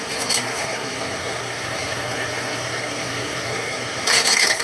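Bench drill press motor running steadily while its bit cuts into the metal shell of a motorcycle exhaust muffler. A short burst of harsh, high-pitched grinding comes near the end.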